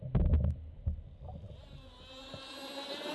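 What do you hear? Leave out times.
RC boat's O.S. 21VF-R nitro glow engine running in uneven loud surges, mixed with water splashing against the hull and onboard microphone.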